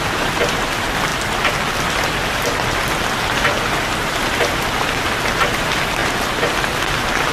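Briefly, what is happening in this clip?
Steady soft hiss dotted with many small, irregular ticks, like rain pattering on a surface.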